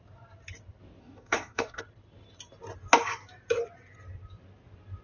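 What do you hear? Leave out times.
Spoon knocking and scraping against an aluminium pan while scooping syrup-soaked fried bread pieces out of sugar syrup: scattered faint taps and clicks.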